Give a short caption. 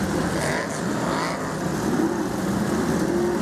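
V8 engines of a pack of BriSCA F1 stock cars racing round a shale oval, a dense, continuous drone of many engines at once with surges as cars pass close by.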